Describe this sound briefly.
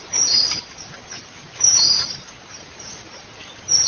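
A bird calling faintly in the background: a short, high two-note call.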